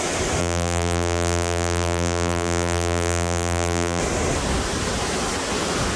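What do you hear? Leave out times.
Hurricane wind blowing hard through roadside trees, with heavy wind buffeting on the microphone.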